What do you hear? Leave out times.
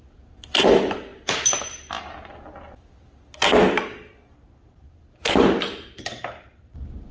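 Homemade wooden slingshot trigger being fired, releasing a stretched latex band.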